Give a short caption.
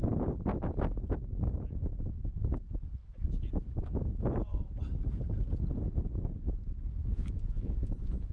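Wind rumbling on the microphone, with splashing and knocks against the boat as a hooked muskie is brought to the landing net alongside.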